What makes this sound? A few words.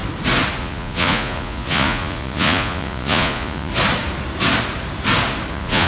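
steam locomotive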